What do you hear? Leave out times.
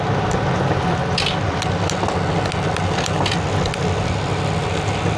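Wind rush and tyre noise on the microphone of a camera mounted on a road bike ridden at about 12–20 mph.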